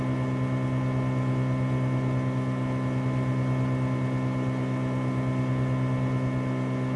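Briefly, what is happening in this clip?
Steady electrical mains hum: a low buzz with a stack of evenly spaced overtones that never changes, and no other sound.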